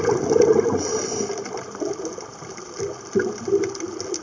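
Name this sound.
scuba regulator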